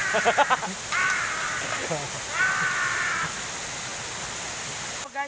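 Steady rush of a waterfall with three loud, harsh calls over it in the first three and a half seconds. The water noise stops abruptly about five seconds in, and a voice-like sound follows.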